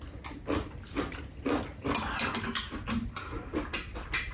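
Close-up eating sounds of people slurping and chewing ramen noodles: a string of short, irregular wet mouth sounds, with a longer slurp about two seconds in.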